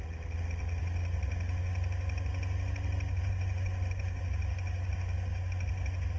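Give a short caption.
Renault engine of a Formula Renault single-seater running at speed, recorded onboard under a heavy deep rumble.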